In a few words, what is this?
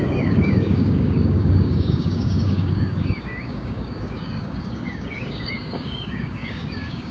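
wind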